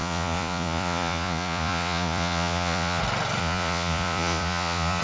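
Small engine of a tracked motorized ice tow (a 'motor-dog') running steadily, with an even pulsing beat.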